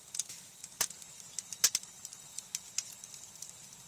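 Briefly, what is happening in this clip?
Wood fire burning: a steady low rush of flames with irregular crackles and sharp pops, three of them much louder snaps.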